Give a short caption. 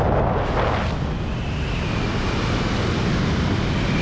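Loud, steady wind noise buffeting a helmet-mounted camera microphone as a skydiver descends under an open parachute canopy, with faint whistling now and then.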